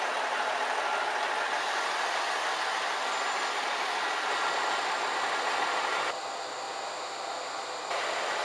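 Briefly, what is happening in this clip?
Diesel train running close by: a steady mechanical engine and rail noise.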